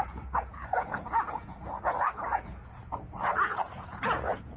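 Belgian Malinois puppies barking in quick, short bursts while play-fighting, the barks stopping just before the end.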